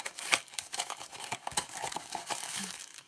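Funko Mystery Mini blind box being opened by hand: the cardboard box is handled, then the black foil bag inside is crinkled and pulled open, in a run of crackles and sharp clicks. The loudest click comes about half a second in, and another near the end.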